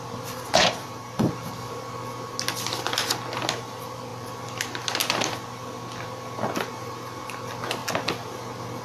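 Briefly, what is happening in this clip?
Pages of a Panini sticker album being opened and turned by hand: scattered short rustles and flaps of paper.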